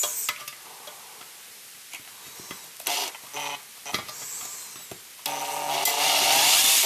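Light taps and clicks of a sheet-metal chassis being handled. Then, near the end, an electric drill runs for about a second and a half, getting louder before it stops, as a larger bit deburrs a small drilled hole from the inside of the chassis.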